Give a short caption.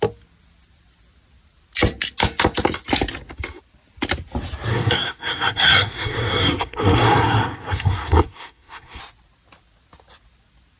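Hard plastic parts of a Lego Galidor TDN Module being handled and pulled apart: scattered clicks, knocks and scraping of plastic on plastic.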